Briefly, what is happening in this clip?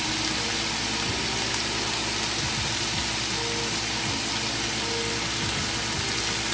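Diced butternut squash and leeks frying in hot oil in a stainless steel skillet: a steady sizzle.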